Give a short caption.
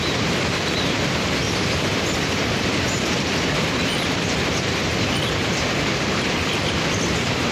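Waterfall and rapids rushing in a steady, even noise, with faint short high chirps scattered through it.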